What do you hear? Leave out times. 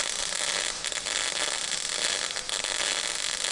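Electric arc welding on the steel hull of a Churchill Mk IV tank.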